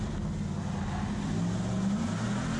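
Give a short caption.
Swapped-in 5.7-litre Hemi V8 of a 1988 Dodge Ram D150 pickup revving up and down, over and over, as it is driven hard through an autocross course, with some tire squeal. The sound jumps abruptly a few times as the shots change.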